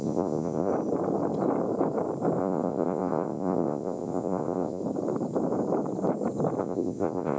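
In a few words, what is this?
rustling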